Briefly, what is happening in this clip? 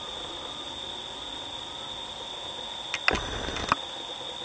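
Steady high insect drone on a single unchanging pitch.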